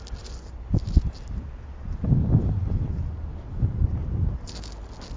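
Footsteps on wet paving and rustling of the handheld microphone: a few short scuffing, hissy sounds and soft knocks over a low rumble.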